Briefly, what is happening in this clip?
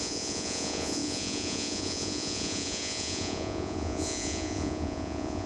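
MTR M-Train running through a tunnel: a steady low rumble and a constant whine.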